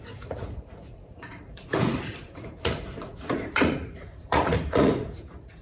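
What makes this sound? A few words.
table saw fence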